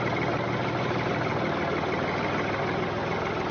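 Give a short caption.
Tractor engine idling steadily.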